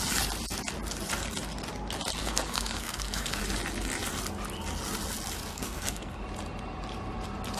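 Small pink toy wrapper being crinkled and torn open by hand, a busy crackling rustle that eases off briefly near the end and then starts again.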